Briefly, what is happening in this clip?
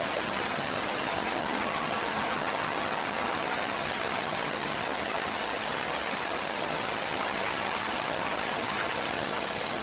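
Cloudburst: heavy rain pouring down in a steady, even hiss.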